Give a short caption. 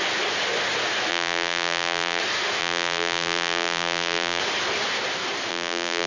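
Lionel O-gauge freight train of red and gray Pacemaker boxcars rolling past close by on three-rail track: a steady, even rumble and rattle of metal wheels on the rails.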